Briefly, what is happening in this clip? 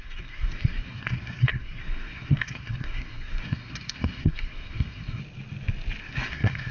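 Mountain bike ridden over rough ground.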